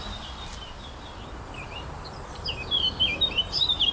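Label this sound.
bird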